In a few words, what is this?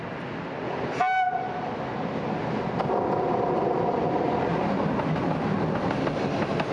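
train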